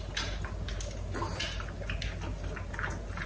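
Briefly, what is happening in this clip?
A French bulldog eating small dry treats: faint, irregular crunching and chewing.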